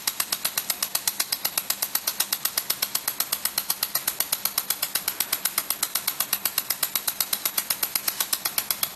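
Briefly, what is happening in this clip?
Manual pulsed laser welding machine firing on steel plates.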